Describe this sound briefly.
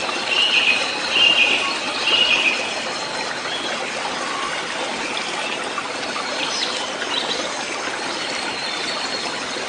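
Small birds chirping in short clusters several times, over a steady hiss that sounds like running water.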